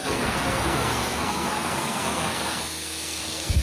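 Steady hiss of a swivel-head carpet-cleaning wand pulling air under the extraction machine's vacuum as it is pushed over the carpet, with a short low thump near the end.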